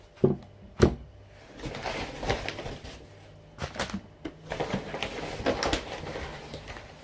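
Carrots set down on a table: two sharp knocks, then rustling and crinkling of food packaging with many light taps as more carrots are laid out and handled.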